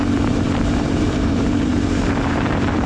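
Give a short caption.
Dirt bike engine running steadily at cruising speed, heard from the bike itself, under a steady hiss of wind and tyres on gravel.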